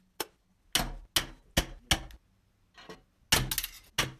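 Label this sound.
toy parts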